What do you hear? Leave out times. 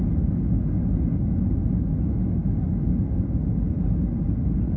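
Boeing 737-800 on its landing rollout, heard from inside the cabin: a steady low rumble of wheels on the runway, engines and airflow over the deployed spoilers, with no change in level.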